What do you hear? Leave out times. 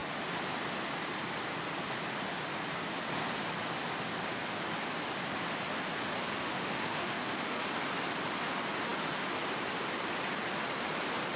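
Waterfall cascading down stepped rock ledges into a pool: a steady, unbroken rushing of falling water.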